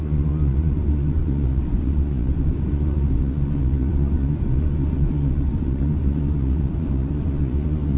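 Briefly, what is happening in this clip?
Steady low rumble of airflow and jet engines in the cabin of a Boeing 757-200 on final approach.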